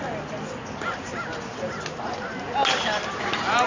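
A single sharp crack about three seconds in as a pitched baseball meets bat or glove at home plate, with spectators calling out around it.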